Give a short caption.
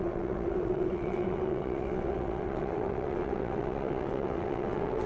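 Singapore MRT train running, heard from inside the passenger carriage: a loud, steady rumble of running noise.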